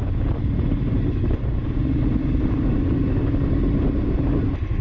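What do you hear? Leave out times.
Motorcycle engine running steadily as the bike is ridden, a fast low beat.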